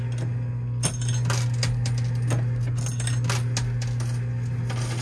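Quarters in a coin pusher machine clinking and sliding against each other as the pusher shelf moves, in scattered clicks over a steady low hum.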